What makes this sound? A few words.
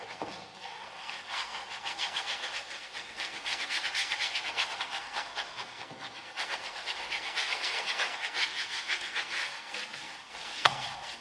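vacuum cleaner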